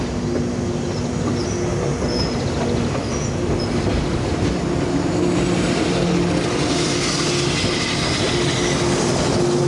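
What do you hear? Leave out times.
A JR 485-series electric multiple unit passing close by, its wheels and running gear growing steadily louder as the cars go past, with a steady low hum from the train's equipment.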